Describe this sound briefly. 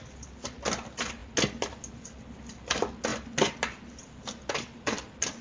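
Tarot cards being shuffled by hand.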